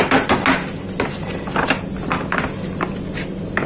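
Plastic bag of oat flour crinkling as it is shaken over a plastic bowl: a quick run of crackles at about six or seven a second that stops under a second in, then a few scattered faint crinkles.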